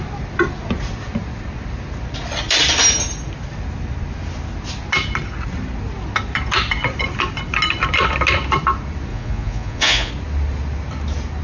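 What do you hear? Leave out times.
Metal clinks, taps and scrapes from a car's rear disc brake as the caliper is prised off with a screwdriver and the brake pads are worked out of the caliper bracket.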